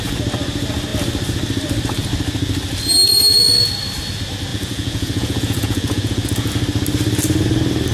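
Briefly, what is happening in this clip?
A steady low motor-like drone under a continuous high insect buzz.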